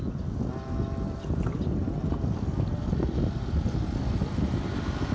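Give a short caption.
Wind buffeting the microphone, a heavy, fluttering rumble throughout.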